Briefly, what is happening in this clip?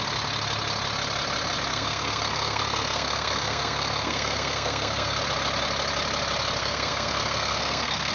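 A 1996 Freightliner FL70's Caterpillar 3126 7.2 L inline-six turbo diesel idling steadily.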